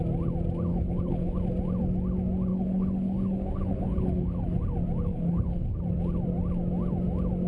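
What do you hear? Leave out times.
Renault Clio 2.0 16V four-cylinder engine, heard from inside the cabin, driven hard along a hill-climb course.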